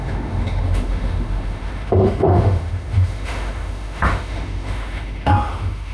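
Wooden spoon stirring pork chunks in sauce in an enamelled pot over a low sizzle, with a few knocks of the spoon against the pot; the loudest comes about two seconds in, and the last rings briefly.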